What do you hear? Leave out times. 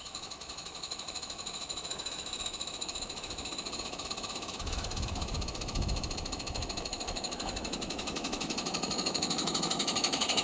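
Roundhouse Elsa live-steam locomotive exhausting through a Summerlands chuffer.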